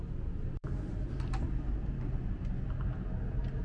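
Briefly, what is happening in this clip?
Steady low rumble with a few sharp plastic clicks as a car door trim panel is fitted back onto the door and pressed home by hand.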